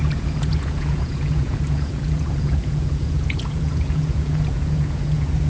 青螺村, Huxi Township - Tide
Tide, In the coastal edge, Seabirds sound, The distant sound of fishing vessels
Zoom H2n MS+XY
21 October 2014, 16:48